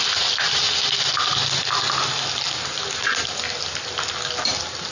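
Hing (asafoetida) sizzling in hot cooking oil in a metal kadai, with a spatula stirring it at first. A steady hiss runs through scattered small crackles and slowly grows quieter, with one sharper click near the end.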